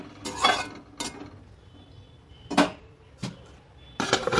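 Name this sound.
spatula stirring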